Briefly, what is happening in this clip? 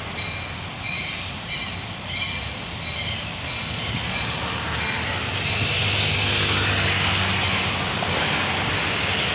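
A work train of loaded gondolas pushed by a diesel locomotive rolls slowly along the track with a steady rumble of wheels on rail and high thin squealing tones.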